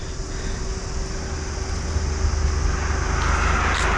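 A car approaching along the road, its engine and tyre noise growing steadily louder.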